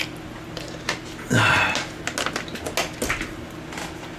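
Scattered light clicks and taps over a faint steady hum, with one short, louder burst of noise about one and a half seconds in.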